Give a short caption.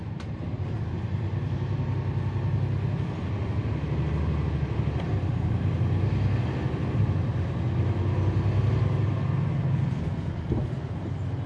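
Cummins ISL9 six-cylinder diesel engine of a transit bus, heard from the rear of the bus as it drives.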